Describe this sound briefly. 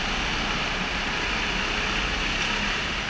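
Go-kart engine running continuously during a race, with a steady mechanical din and deep rumble.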